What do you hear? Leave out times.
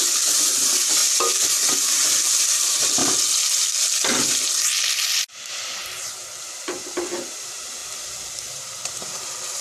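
Sliced onions frying in hot oil in an aluminium pan.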